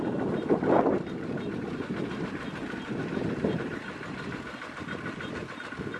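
Kubota two-wheel walking tractor's single-cylinder diesel engine running loudly and steadily, swelling louder about half a second in.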